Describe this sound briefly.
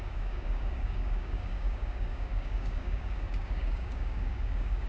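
Steady deep rumble with a faint hum from the huge container ship passing close by under way.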